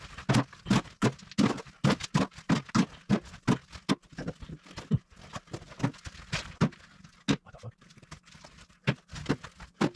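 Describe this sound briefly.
Chunks of jackhammered floor rubble tossed by hand into a wheelbarrow, one after another.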